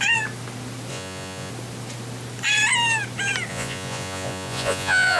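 Young orange-and-white cat meowing four times: one short meow, then two close together near the middle, and a longer one near the end. These are demanding meows from a cat that wants the door opened for it.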